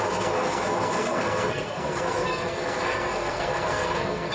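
Steam locomotive Sierra Railway No. 3 running, heard from aboard: the steady rumble and clatter of the moving train with some held ringing tones over it. About two seconds in the sound drops a little and changes character.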